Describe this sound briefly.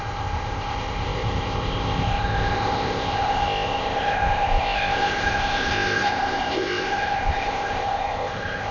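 Fendt 1050 tractor's six-cylinder diesel running under load while pulling a John Deere N530C air seeder, with a steady high whine over a low rumble.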